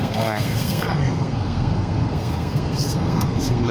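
Steady low road and engine rumble inside a moving car's cabin, with a brief voice sound about half a second in and another near the end.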